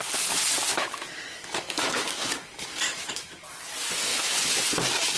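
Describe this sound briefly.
Handling noise as packing is unwrapped: plastic wrapping and cardboard rustling and crinkling, with short knocks.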